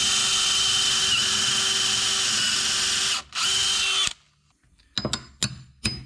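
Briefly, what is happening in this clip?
Cordless drill boring through a wooden 6x6 post with a long bit, running steadily under load in several long runs with brief stops.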